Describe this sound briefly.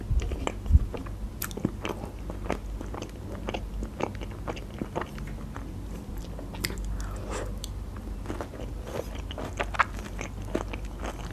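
A person chewing food close to the microphone, with many small crisp clicks and crunches from the mouth.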